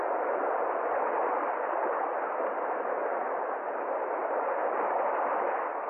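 Small sea waves lapping and washing onto a pebble shore: a steady rush of water that swells twice, most strongly about five seconds in.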